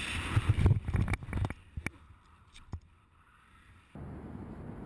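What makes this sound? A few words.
wind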